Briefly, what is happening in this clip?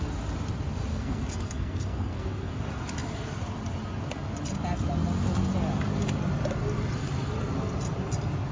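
Steady low rumble of road traffic with voices in the background, and light metallic clicks from a hand-held lime squeezer being worked.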